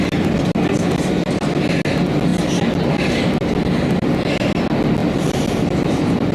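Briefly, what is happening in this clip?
Arena background of indistinct, distant voices over a steady low hum, with no single distinct event.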